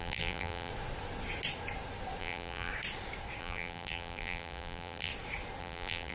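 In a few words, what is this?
scissors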